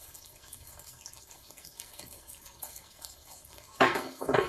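Saffron water poured from a small bowl into a pan of mutton qorma, a faint liquid sound over the simmering gravy. Two short, louder clatters come near the end.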